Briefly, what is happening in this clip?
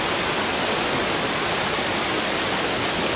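Mountain creek rushing over a small cascade of rocks: a steady, loud rush of falling water.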